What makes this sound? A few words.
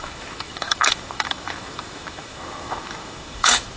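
suppressed rifle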